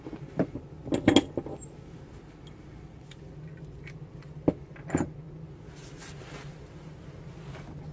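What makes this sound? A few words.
hammer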